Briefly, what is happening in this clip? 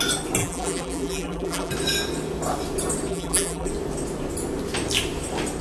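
Metal forks clinking and scraping against dinner plates in short, irregular ticks as two people eat, over a steady low hum.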